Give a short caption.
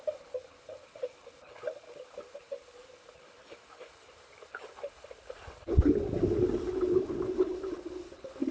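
Underwater sound heard on a camera.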